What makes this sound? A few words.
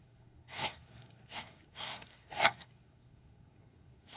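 tiger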